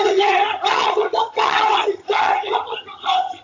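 Several men shouting loudly in quick repeated outbursts during a staged fight, overlapping one another. The shouts thin out and stop near the end.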